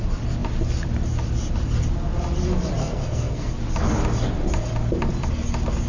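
Whiteboard marker rubbing across a whiteboard in short scratchy strokes as a word is written, a little louder about three and a half seconds in, over a steady low hum.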